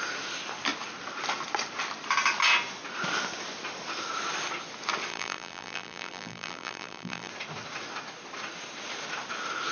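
Scattered knocks and clinks of debris as someone moves through a cluttered basement, with one louder clatter about two and a half seconds in.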